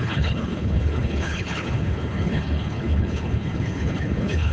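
Riding noise from a motorcycle: a continuous, uneven low rumble of wind on the microphone and the engine running, with passing traffic.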